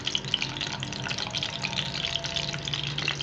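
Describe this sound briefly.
Masala-stuffed okra sizzling and crackling in hot oil in a frying pan as more pods are laid in, a steady hiss full of small pops.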